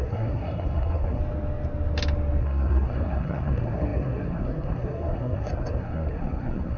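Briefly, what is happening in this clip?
Volvo FH 460 truck's 13-litre straight-six diesel and road noise heard from inside the cab: a steady low rumble as the truck slows.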